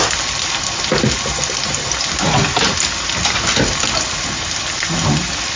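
Potatoes frying in hot oil in a pan: a steady sizzle with scattered crackles and a few knocks.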